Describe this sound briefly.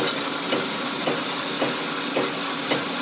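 Metal lathe running while screw-cutting threads on a heavy steel trolley tube.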